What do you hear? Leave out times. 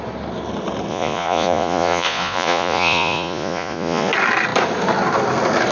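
Skateboard wheels rolling on rough asphalt, growing louder as the board comes closer.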